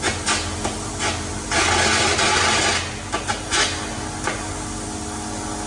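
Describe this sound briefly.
Air carbon arc gouging on a steel baler cross member.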